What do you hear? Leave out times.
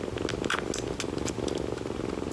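Kitten purring faintly and steadily while dozing, with scattered sharp clicks over the first two-thirds.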